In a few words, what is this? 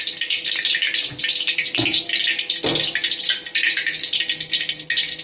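deep frying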